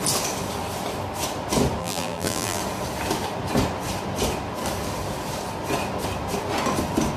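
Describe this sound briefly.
Dry medium-grain couscous being mixed with olive oil in a bowl: an irregular run of short rustling and scraping strokes.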